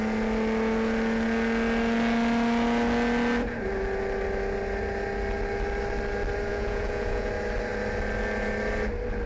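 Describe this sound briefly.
BMW E30 race car engine heard from inside the cabin, pulling hard through the gears.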